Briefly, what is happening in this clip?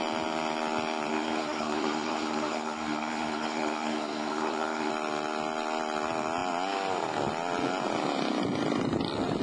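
Gas-powered ice auger's engine running while boring through lake ice.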